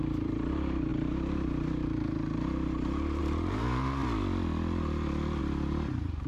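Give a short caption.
Honda CRF450X's single-cylinder four-stroke engine running under a rider's throttle on rocky ground, its pitch rising and falling again and again as it revs and backs off.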